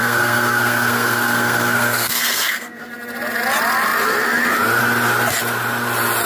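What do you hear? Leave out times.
Bench grinder with a wire wheel running steadily, with small metal engine parts pressed against the spinning wheel to scour them clean.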